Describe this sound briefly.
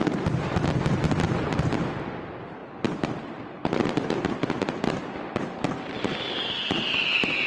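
Fireworks going off: repeated bangs and dense crackling in loud waves.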